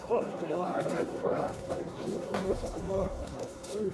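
Indistinct voices of players and onlookers calling out across a football pitch during play, with a single sharp knock about two and a half seconds in.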